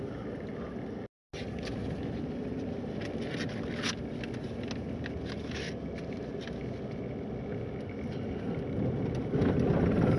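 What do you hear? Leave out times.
In-cab road noise of a high-clearance vehicle driving on a dirt road: a steady rumble of engine and tyres, with scattered rattles and clicks.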